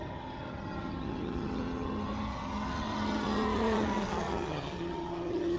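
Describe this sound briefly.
Radio-controlled model biplane flying overhead, its radial engine running with a steady note.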